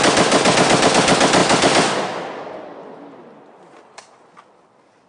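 AK-pattern rifle firing one long fully automatic burst of about twenty rounds, roughly ten shots a second, for just over two seconds. Its echo dies away over the next two seconds.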